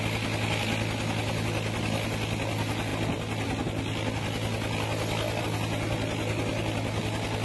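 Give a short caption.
Bell UH-1 Huey helicopter running on the ground with its rotor turning: a steady turbine and rotor drone with the rapid, even beat of the blades.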